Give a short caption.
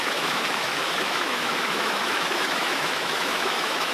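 Shallow rocky stream running steadily over and between boulders, a constant rushing of water.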